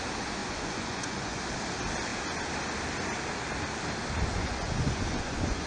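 Surf washing onto a sandy beach, a steady rush of small breaking waves, with wind buffeting the microphone in the second half.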